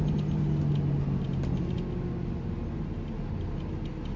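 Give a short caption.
Retrofitted Cummins ISCe Euro 3 diesel engine of a Dennis Trident 2 double-decker bus, heard from inside the lower deck while the bus is under way. Its note falls, rises and falls again as the bus slows and accelerates, and it is loudest.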